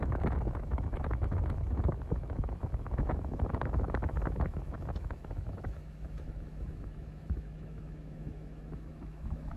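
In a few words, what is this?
wind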